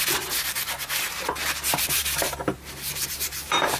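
Cloth rag rubbing back and forth over the steel body of an old adjustable spanner on a wooden bench, wiping off grime with white spirit. The rubbing goes as a run of quick scrubbing strokes, with a short lull about two and a half seconds in and a couple of light knocks near the end.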